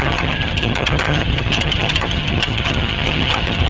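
Hailstones hitting a car's body and windscreen, heard inside the cabin: a loud, dense rattle of hard, irregular hits that cuts off suddenly near the end.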